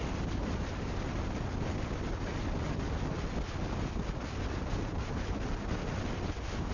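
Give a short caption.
Loud, steady wind buffeting the microphone of a camera on a motorcycle travelling at highway speed, with a low rumble of engine and road beneath it.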